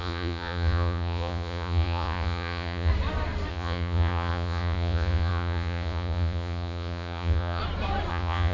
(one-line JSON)
{"title": "金峰鄉正興介達國小, Taitung County - Walking around the school", "date": "2018-04-04 09:13:00", "description": "School and community residents sports competition, Cheer cheers", "latitude": "22.60", "longitude": "121.00", "altitude": "46", "timezone": "Asia/Taipei"}